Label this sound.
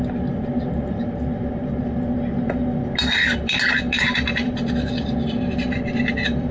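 spoon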